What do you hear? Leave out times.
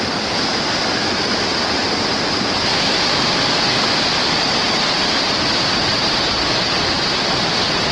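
Whitewater river rapids rushing, a loud steady roar of turbulent water with no let-up.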